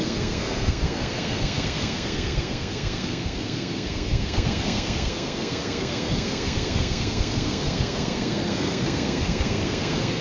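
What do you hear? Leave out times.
Ocean surf washing onto a beach, with wind buffeting the microphone in a fluttering low rumble.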